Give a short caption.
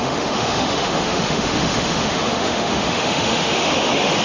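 Steady rush of lake water washing against the shore and the boats, with wind buffeting the microphone, an even noise that does not let up.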